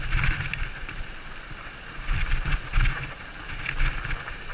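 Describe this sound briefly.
Wind buffeting the microphone and a bicycle's tyres rolling and rattling over a rough dirt trail.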